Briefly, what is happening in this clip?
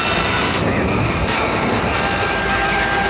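A steady rumbling, hissing drone with faint high steady tones running through it.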